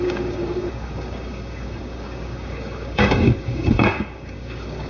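Beef simmering in spiced broth in a frying pan, bubbling steadily, then two sharp clanks about a second apart near the end as the glass lid is set on the pan; after the second clank the simmering goes quieter and duller under the lid.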